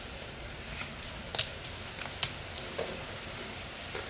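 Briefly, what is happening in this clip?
Pocket knife blade paring small cuts in eastern white pine.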